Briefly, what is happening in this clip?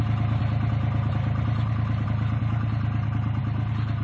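Tractor engine running steadily at a constant speed while working a hydraulic sensor-guided inter-row hoe.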